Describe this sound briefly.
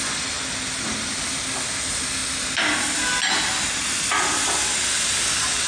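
Oxy-fuel cutting torch of a pug cutting machine hissing steadily as its oxygen jet cuts through a mild steel plate.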